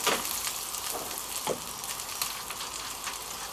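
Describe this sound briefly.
Yellowfin tuna steaks sizzling in hot olive oil in a cast iron skillet.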